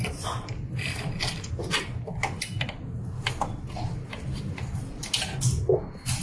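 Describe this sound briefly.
Scattered small clicks and taps of plastic and metal parts as a printhead's ink damper holder is fitted and its screw tightened by hand with a small hex key.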